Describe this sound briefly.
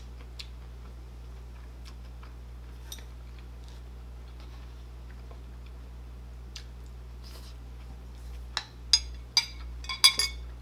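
Close-miked eating: metal chopsticks click now and then against a bowl and plate.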